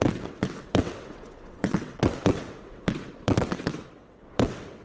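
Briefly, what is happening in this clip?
Consumer firework barrage cakes firing in rapid succession.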